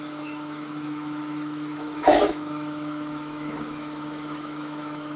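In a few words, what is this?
sewing machine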